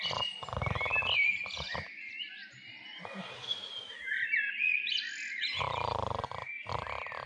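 Birds chirping, with many short gliding calls, broken a few times by short, rough low-pitched bursts.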